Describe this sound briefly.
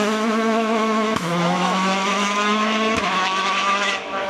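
Rally cars passing one after another at full throttle. Their engines climb through the gears and drop back at each shift, several times over; among them are a Citroën DS3 WRC and a Škoda Octavia WRC.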